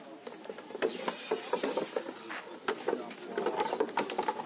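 A Russell's viper hisses once, long and breathy, about a second in. Around it the clear plastic bottle crackles and clicks as it is pressed and shifted on the ground, more densely in the second half.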